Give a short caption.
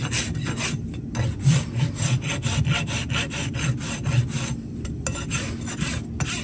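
A farrier's hoof rasp filing the bottom of a horse's hoof, in quick, rhythmic scraping strokes.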